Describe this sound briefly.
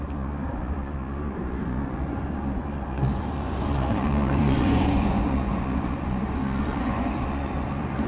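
Car engine idling amid slow traffic, heard from inside the car's cabin: a steady low rumble.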